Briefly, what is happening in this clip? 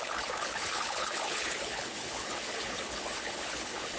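Hands swishing fresh-picked herb leaves in a stainless steel colander dipped in a shallow stream: water sloshing and dripping, with scattered sharp splashes and clicks, over the steady trickle of the stream.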